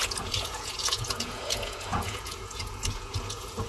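Grated carrots and milk being stirred with a spoon in a cooking pot: faint wet sloshing with scattered light clicks.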